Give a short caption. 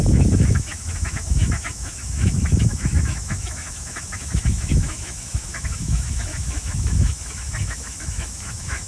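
A flock of ducks calling with many short quacks throughout, over a steady high hiss.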